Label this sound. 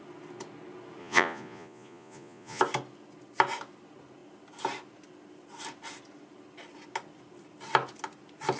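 kitchen knife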